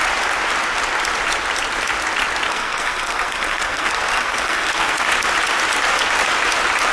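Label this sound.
applause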